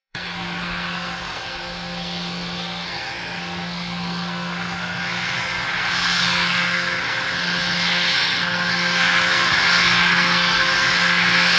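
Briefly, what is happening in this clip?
Bombardier Global 6000 business jet's twin Rolls-Royce BR710 turbofans running at taxi power: a steady whining hiss over a low hum.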